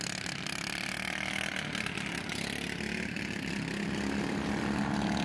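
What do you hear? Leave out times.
Ride-on lawn mower engine running steadily.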